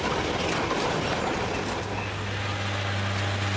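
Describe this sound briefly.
A train of empty open freight wagons rattling and clattering past on the rails.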